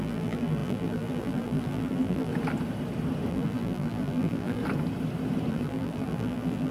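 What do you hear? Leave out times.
Bosch Ascenta dishwasher running mid-way through an Express Wash cycle: a steady low hum from the wash pump and water circulating in the tub.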